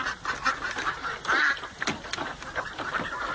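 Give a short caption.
A flock of Khaki Campbell ducks and chickens calling as they feed: ducks quacking and chickens clucking in many short, overlapping calls.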